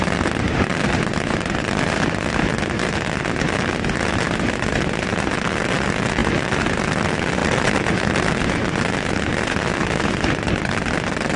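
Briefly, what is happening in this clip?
Fireworks display.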